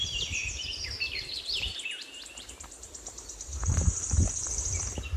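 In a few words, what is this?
bird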